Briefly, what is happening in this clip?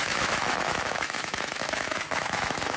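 A string of firecrackers going off in a rapid crackling rattle of bangs.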